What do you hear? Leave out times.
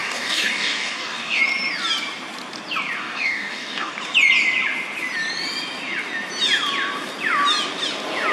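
Birds calling outdoors.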